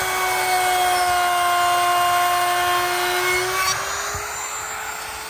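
Handheld router with a flush-trim bit running at full speed, a steady high whine, as it trims the end of a fascia board flush. About three and a half seconds in there is a click, and the router comes off the cut: it gets quieter and its pitch rises slightly as it runs free.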